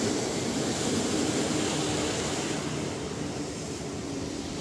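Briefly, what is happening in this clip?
Ocean surf breaking and washing over dark rocks.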